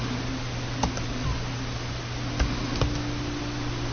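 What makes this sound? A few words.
computer keyboard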